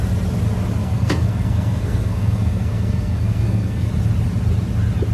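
A steady low mechanical hum in the background, with a sharp click about a second in and a fainter one near the end.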